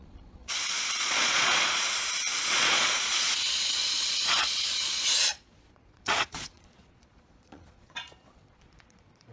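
Dental air-water syringe spraying, a steady loud hiss for about five seconds that cuts off abruptly, as it rinses acid etching gel off front teeth. About a second later come two short bursts of the same hiss, then a few faint clicks.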